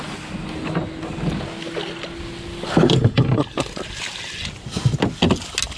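Hooked peacock bass thrashing at the water's surface beside a kayak. Sharp splashes come in a burst about two and a half seconds in and again near the end.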